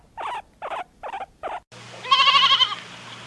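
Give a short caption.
Guinea pigs squeaking in a quick, even series of about eight short calls.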